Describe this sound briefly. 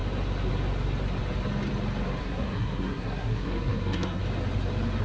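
Hydraulic excavator's diesel engine running steadily inside the cab, with the note swelling briefly several times as the hydraulics take load while the arm and bucket dig.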